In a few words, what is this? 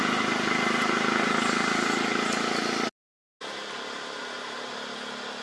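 engine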